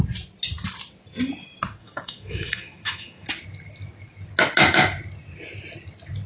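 Metal spoon stirring thick gravy in a skillet: scattered small clicks, with a louder clatter of the spoon against the pan about four and a half seconds in.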